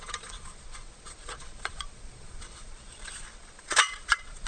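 Aluminium slats of a GSI Outdoors Micro Table's folding tabletop clicking and clattering as a stiffening stick is fed through their holes, catching on them as it goes. There are irregular sharp clicks throughout, with the loudest clacks about four seconds in.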